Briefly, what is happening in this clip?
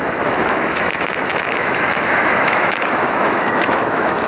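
Cement truck passing close beside a moving bicycle: a steady rumble of engine and tyres mixed with wind noise on the microphone.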